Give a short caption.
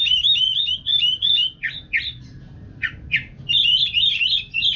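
Orange-headed thrush singing.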